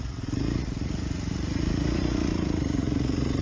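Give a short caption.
Husaberg FE450 four-stroke enduro bike engine heard from the rider's helmet, revving up and down at low speed over rough rocky ground.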